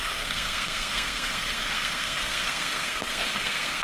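A single sharp thud of a football being struck about three seconds in, over a steady faint outdoor hiss.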